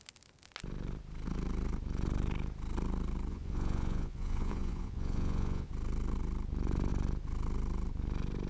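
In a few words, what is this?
cat purr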